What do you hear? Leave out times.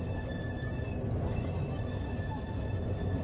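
Class 17 Clayton diesel locomotive heard from inside the cab as it runs along the line: its twin diesel engines give a steady, loud, deep hum. A high-pitched whine comes and goes over it.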